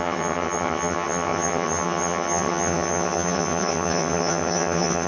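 Engine lathe running under cut, turning a workpiece into long stringy chips: a steady machine hum with a high chirp that repeats about three times a second and grows louder over the first few seconds.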